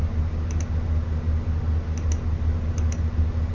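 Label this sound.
keyboard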